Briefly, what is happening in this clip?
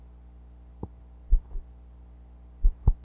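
Blank film soundtrack of archival news footage shot silent: a faint steady hum broken by about a dozen irregular short low pops and thumps.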